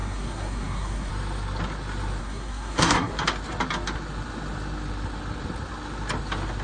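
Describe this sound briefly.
A steady low engine-like drone, with scattered short clicks and knocks.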